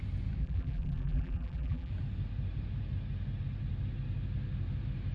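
Steady low rumble of a 1977 Chevrolet Caprice moving slowly, engine and road noise heard from inside the cabin.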